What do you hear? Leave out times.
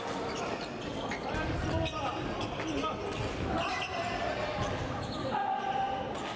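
Badminton play in a busy sports hall: sharp racket-on-shuttlecock hits and players' footsteps on the court floor, repeated through the whole stretch, over a steady background of many voices echoing in the hall.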